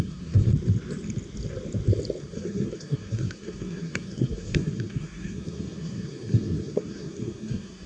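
Underwater sound through a GoPro's waterproof housing: irregular muffled low thumps and rumbling of moving water, with a few faint scattered clicks.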